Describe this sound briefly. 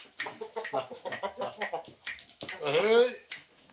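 People talking among roosters.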